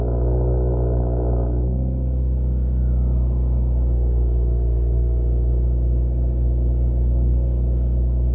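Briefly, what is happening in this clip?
Stage 2 2020 Subaru WRX's turbocharged 2.0-litre flat-four, with a Cobb intake and catted J-pipe, idling at the exhaust tips just after a cold start. The idle runs steady.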